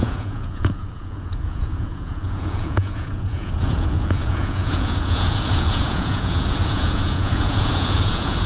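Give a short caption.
Wind buffeting the microphone of a skier's moving camera, a loud, steady rumble. Over it, skis scrape and hiss across packed snow in long swells that come and go with the turns.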